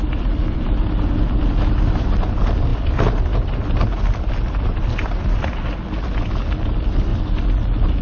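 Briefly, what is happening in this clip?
Mountain bike rolling along a trail, heard from a GoPro: a steady hiss of tyres on the trail surface over heavy wind rumble on the microphone, with scattered clicks and rattles from the bike.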